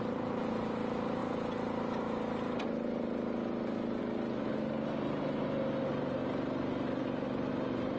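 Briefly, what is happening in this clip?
BCS 740 two-wheel tractor, powered by a Honda GX390 single-cylinder petrol engine, running steadily while driving a flail mower through tall grass.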